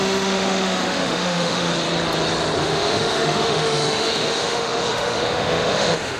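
John Deere 4050 pulling tractor's engine running flat out as it drags the weight-transfer sled, a loud steady engine note whose pitch sags slowly as the pull goes on. The sound cuts off suddenly near the end.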